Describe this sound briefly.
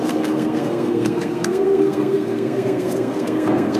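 Flexible plastic puzzle-lamp pieces being bent and hooked together by hand.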